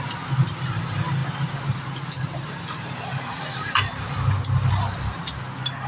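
Scattered metallic clicks and clinks of a hand tool on the turbocharger fittings, a few irregular ticks over a steady low hum.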